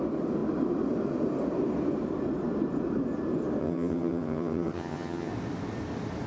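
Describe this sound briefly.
Street tram running past close by, a steady rolling and running noise.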